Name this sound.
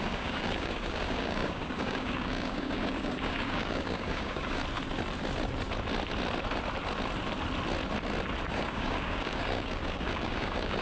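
wind noise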